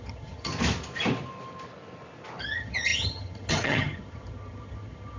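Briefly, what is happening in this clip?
Household noises off-camera.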